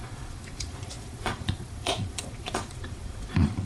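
Finger-pump spray bottle of super glue accelerator being worked over a glued plastic miniature arm: a few short, sharp clicks spread over a couple of seconds, the loudest near the end.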